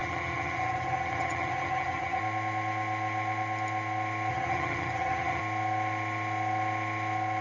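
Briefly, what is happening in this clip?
Sapphire Radeon HD 5870 graphics card's squirrel-cage blower fan running with a steady, loud whine of several pitched tones that waver slightly. Its bearing is loose, letting the fan jiggle from side to side, which makes the annoying noise.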